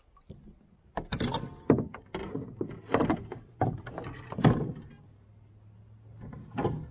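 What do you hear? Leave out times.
Knocks and thumps against a canoe hull.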